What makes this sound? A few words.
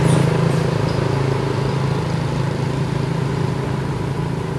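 vehicle engine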